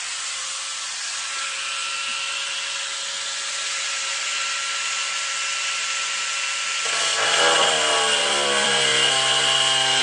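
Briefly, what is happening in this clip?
Electric power saw starting up and running free with a steady whine.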